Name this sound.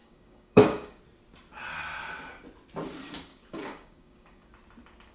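drawer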